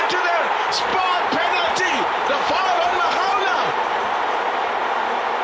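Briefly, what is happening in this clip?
Stadium crowd noise: many voices shouting and calling at once in a steady din.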